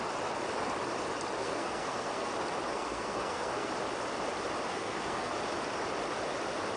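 Mountain torrent rushing over rocks and through shallow riffles: a steady, even rush of water.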